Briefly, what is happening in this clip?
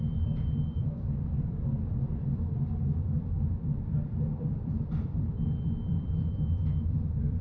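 MARTA rapid-transit rail car heard from inside while running: a steady low rumble.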